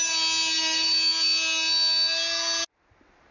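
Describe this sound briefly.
A power tool grinding a lawn mower blade to sharpen it.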